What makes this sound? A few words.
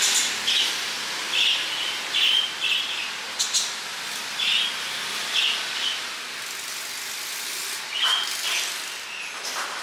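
street ambience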